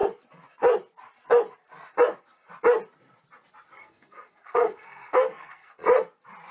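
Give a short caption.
Dogs play-barking while wrestling on a bed.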